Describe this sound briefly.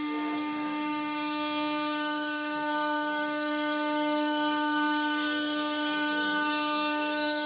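Automatic-tool-changer spindle of a CNC router.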